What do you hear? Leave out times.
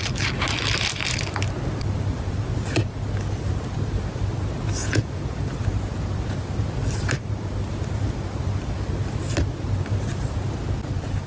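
Plastic and padded-mailer packaging handled by hands: crinkling, rustling and scraping as a photocard in its sleeve goes into a plastic zip bag and the bag into a bubble mailer.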